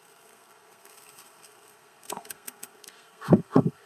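A brush stroked on the microphone, playing the viewer's face in face-brushing ASMR. A few soft crackling bristle clicks come about two seconds in, then two loud, low brush strokes in quick succession near the end.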